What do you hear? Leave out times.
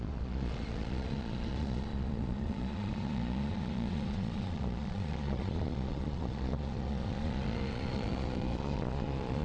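Loud wind rush on the microphone of a moving sport motorcycle, with the engine's note underneath rising and falling in pitch as the throttle changes.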